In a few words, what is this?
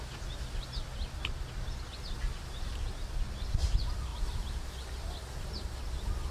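bird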